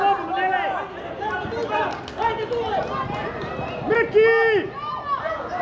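Voices on a football pitch shouting and calling out in short, high-pitched calls one after another, with a louder drawn-out call about four and a half seconds in.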